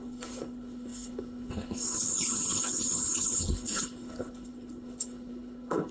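Kitchen tap turned on, with water running into the sink for about two seconds starting about two seconds in. A few light knocks come before and after it.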